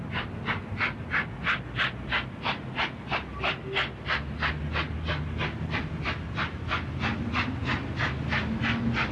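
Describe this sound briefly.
Stanier LMS Coronation-class Pacific 46229 Duchess of Hamilton, a four-cylinder steam locomotive, working hard.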